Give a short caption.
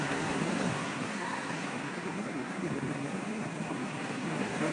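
Ocean surf breaking and washing up on a sand beach.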